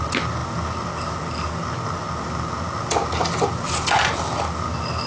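A ceramic bowl and an instant-noodle cup being handled on a wooden table: a sharp knock at the start and another half a second later, a few light clicks and crinkles just past the middle, and the loudest knock about three and a half seconds in.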